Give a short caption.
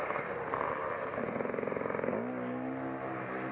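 Enduro dirt-bike engines revving as riders climb the trail and pass close by, the pitch rising and falling over and over.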